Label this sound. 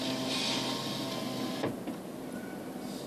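electric motor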